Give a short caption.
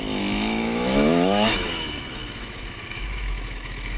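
KTM 150 SX single-cylinder two-stroke dirt bike engine under way, its revs climbing and dropping in a series of throttle pulls and gear changes.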